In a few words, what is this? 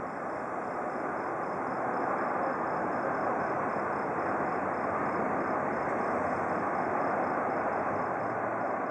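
traffic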